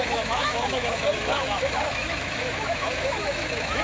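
A JCB backhoe loader's diesel engine idling steadily, a low even hum, under the voices of people talking close by.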